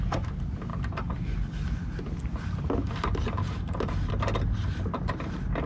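Hand socket ratchet clicking in short, irregular runs as a headlight-assembly mounting screw is turned in, over a steady low rumble.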